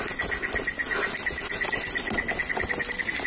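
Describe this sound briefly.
A small animal chirping.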